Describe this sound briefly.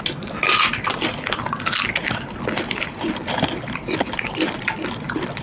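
Crisp papad being broken by hand and crunched and chewed in the mouth: many sharp, irregular crackles.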